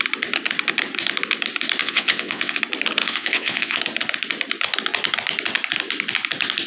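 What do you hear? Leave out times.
Fast, continuous typing on a mechanical keyboard with Gateron Yellow linear switches, thick PBT Cherry-profile keycaps and a stacked acrylic case.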